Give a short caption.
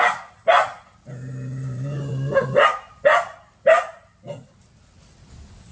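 A dog barking at a monitor lizard in short, sharp barks in three bunches.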